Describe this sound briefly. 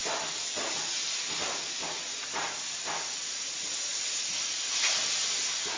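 Oxy-fuel cutting torch hissing steadily as it cuts steel.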